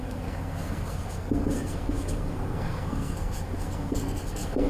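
Marker pen writing on a whiteboard: faint, irregular scratches and short squeaks of the felt tip as letters are written, beginning about one and a half seconds in.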